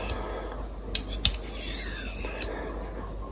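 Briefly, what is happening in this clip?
Fallkniven F1's VG10 blade drawn in repeated strokes across the flat side of a white Triangle hone held in the fingers, giving a faint scraping with a few light ticks. This is the final edge-polishing stage of sharpening.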